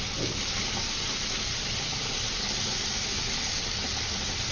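Mixed vegetables and spice masala frying in oil in a nonstick wok, giving a steady sizzle: the masala being roasted (bhuna) for khichdi.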